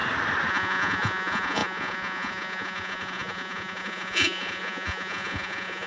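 A single short horn toot about four seconds in, over a steady background rush.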